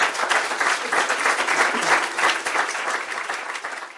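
Audience applauding at the end of a talk, a dense patter of many hands clapping that eases off toward the end.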